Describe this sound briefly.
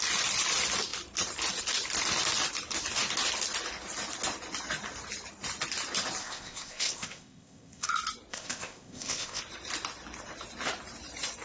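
Dense crackling and crinkling close to the microphone, full of small sharp clicks, from crunchy snack food or its wrapping being handled and eaten.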